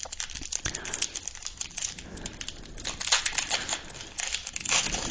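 Plastic wrapper of a Score football trading card pack crinkling and tearing as it is pulled open by hand: a run of short crackles with a few louder bursts.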